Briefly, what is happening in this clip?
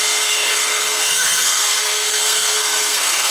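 Evolution R185 CCSL circular saw with its TCT multi-material blade cutting through a 12 mm acrylic sheet.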